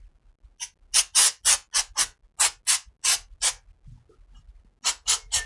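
Aerosol can of spray-on hair colour giving about a dozen short sprays, each a brief hiss, with a pause of about a second after the first run before three more near the end.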